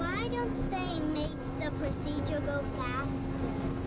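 Indistinct voices in snatches over a steady low mechanical hum.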